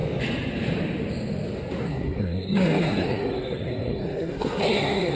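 Squash rally: the ball is struck with rackets and hits the court walls, giving three sharp thuds roughly two seconds apart that ring on in the reverberant court.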